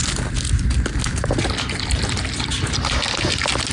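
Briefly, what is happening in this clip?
Crunching footsteps on gravel over a low rumble, with scattered clicks.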